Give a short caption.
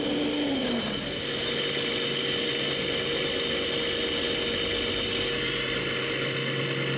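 Electric hydraulic pumps and motors of 1:14 scale RC construction models whining steadily.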